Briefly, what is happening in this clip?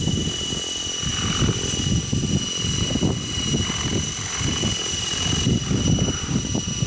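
Thunder Tiger Titan X50 radio-controlled helicopter hovering: a steady high whine from its rotor drive, over irregular rumbling gusts of strong wind on the microphone.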